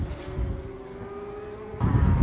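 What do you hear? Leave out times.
Racing motorcycle engines at high revs.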